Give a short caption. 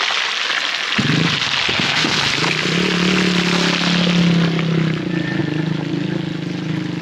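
Fish frying in hot oil in a pan.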